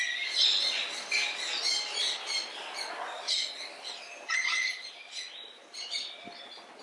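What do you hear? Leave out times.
Many birds chirping and calling over one another, a dense chorus of short calls that keeps up with no break.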